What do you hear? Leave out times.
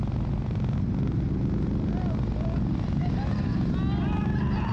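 ATV engine idling steadily, a low even drone, with distant voices talking over it.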